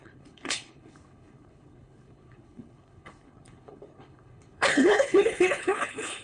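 A sudden burst of laughter about five seconds in, loud and choppy, mixed with the crackle of a thin plastic water bottle being handled. Before it there are a couple of short clicks.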